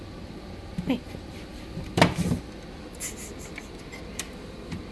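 A rabbit moving about inside a wooden hutch, making scattered light knocks and scratchy rustles, with the loudest knock about two seconds in.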